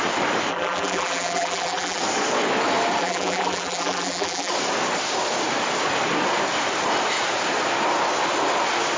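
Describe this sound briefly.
Higashiyama Line subway trains in an underground station. One pulls away with a faint rising motor whine over steady running noise.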